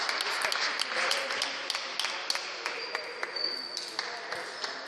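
Table tennis balls clicking sharply and irregularly off bats, tables and the wooden floor from several tables at once, over a murmur of voices.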